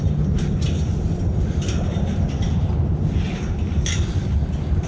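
Light clicks and rustles of a zip tie and sensor cable being handled against a chain-link fence and steel post, over a steady low outdoor rumble.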